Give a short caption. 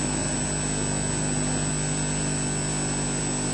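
Steady electrical hum and hiss from a nest camera's audio feed, with a thin high whine, unchanging throughout.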